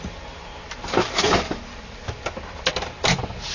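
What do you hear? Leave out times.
Giant Schnauzer whining at a squirrel up a tree.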